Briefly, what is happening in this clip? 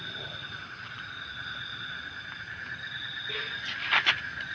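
Night insects chirring steadily in two high, even tones over a low hum.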